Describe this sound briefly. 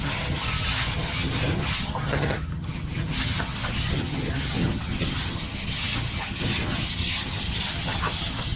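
Sandpaper on a long hand sanding block rubbing over a car door panel in repeated back-and-forth strokes: hand block-sanding to level and straighten the door's bodywork.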